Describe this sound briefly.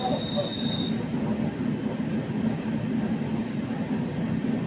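Steady running noise inside a carriage of an ER2K electric multiple unit under way: a low, even rumble of the train on the rails.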